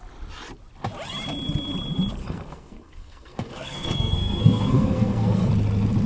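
Small tiller outboard motor being started: a try about half a second in fails, and the next, about three and a half seconds in, catches. The motor then runs steadily at low speed.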